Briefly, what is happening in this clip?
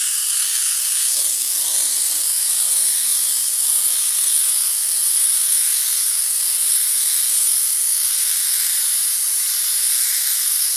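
Pressure-pot dry sandblaster blasting sand with compressed air through its nozzle onto rusty steel.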